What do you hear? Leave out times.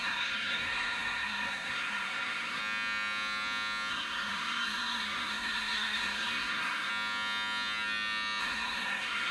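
Electric hair clipper buzzing steadily as it cuts short hair for a skin fade, with slight wavers in the buzz a few times as the blade works through the hair.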